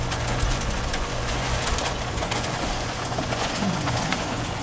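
Motorized worm-casting screener running steadily as it sifts vermicompost: a low, even hum under a steady hiss of material tumbling through the screen, with scattered light ticks.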